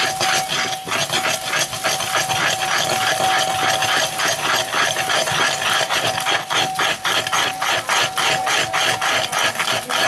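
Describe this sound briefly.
Wooden surikogi pestle grinding kinome leaves into miso in a ceramic suribachi, a rapid, steady scraping rub against the bowl's ridged inside.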